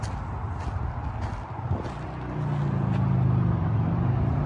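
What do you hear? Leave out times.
Steady footsteps on dirt and gravel over a constant hum of freeway traffic.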